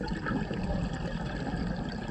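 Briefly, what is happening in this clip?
Scuba diver breathing through a regulator underwater.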